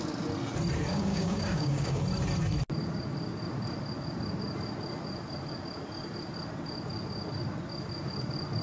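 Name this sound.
cricket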